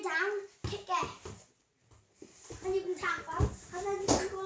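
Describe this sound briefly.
Young children's voices calling out and exclaiming.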